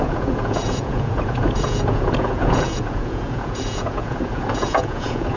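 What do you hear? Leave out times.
Toyota 4x4 driving on a dirt road, heard from inside the cab: a steady engine drone and road rumble.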